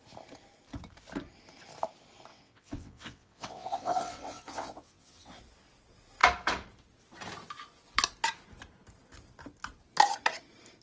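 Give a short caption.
Metal spoon clinking and scraping against a ceramic slow-cooker crock while vegetables and cream of chicken soup are spread around in it.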